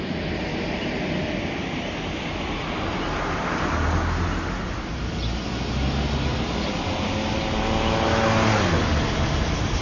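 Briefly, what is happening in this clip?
A car driving through town traffic: steady low road and engine noise.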